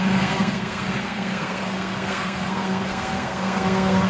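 Union Pacific diesel locomotive at the end of a coal train rolling past, its engine running with a steady low hum over the rumble of wheels on the rails.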